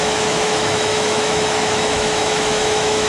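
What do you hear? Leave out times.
Rowenta stainless-steel drum vacuum cleaner running steadily, a constant rush of suction with a steady motor whine.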